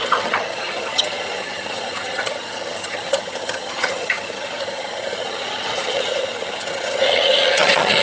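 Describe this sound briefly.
Fabric and quilt batting being handled and smoothed on a padded table.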